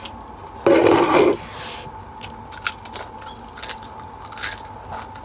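A bite into a Pringles Scorchin' BBQ potato crisp: one sharp crunch about half a second in, followed by quieter chewing with scattered small crackles.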